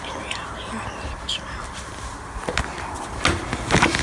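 Phone handling noise: a faint low rumble with a few sharp clicks and knocks about three seconds in, the loudest near three and a half seconds, as the phone and a plush toy are moved on a windowsill.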